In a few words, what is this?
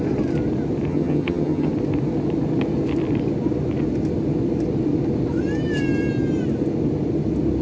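airliner cabin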